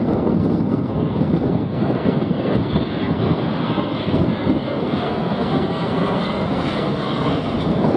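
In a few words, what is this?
jet airliner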